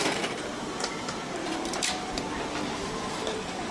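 Street-food stall background noise, steady throughout, with two short, sharp noises: one right at the start and one about two seconds in.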